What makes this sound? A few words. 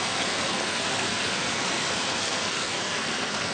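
waterfall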